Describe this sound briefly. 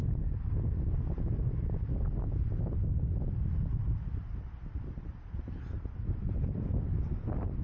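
Wind buffeting the microphone.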